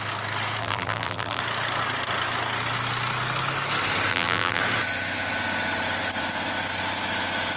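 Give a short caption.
Heavy military diesel engines running as the vehicles drive off-road, in three shots: first a T-55T armoured recovery vehicle.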